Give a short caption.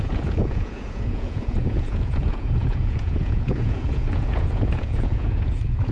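Mountain bike descending a dirt and stony trail at speed: knobby tyres crunching over dirt and stones, with frequent small knocks and rattles from the bike, under heavy low wind noise on the microphone.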